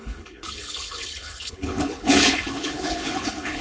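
Toilet flushing: rushing water starts about half a second in, surges loudly about two seconds in, then keeps running steadily.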